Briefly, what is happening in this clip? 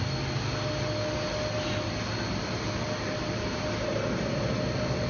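Steady drone of machine-shop machinery running.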